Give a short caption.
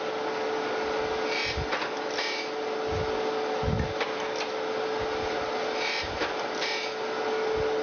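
Landis surface grinder's abrasive wheel grinding rough straight edge castings: a steady motor hum under a hiss that swells in bursts as the reciprocating table carries the castings back and forth under the wheel.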